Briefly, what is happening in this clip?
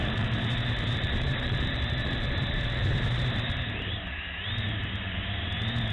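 Propel HD quadcopter's electric motors and propellers whirring steadily, as picked up by the drone's own onboard camera.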